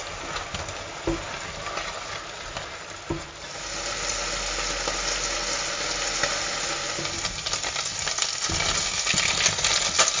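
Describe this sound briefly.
Meat cubes sizzling as they fry in hot oil in a stainless steel pot, stirred with a silicone spatula.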